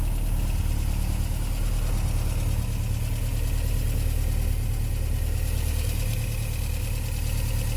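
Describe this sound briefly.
Caterham Super Seven's four-cylinder engine idling steadily at a constant speed.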